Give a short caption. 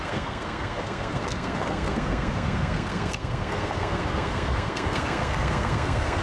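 Rushing water of a small Class I rapid splashing around a kayak's bow, mixed with wind buffeting the camera microphone.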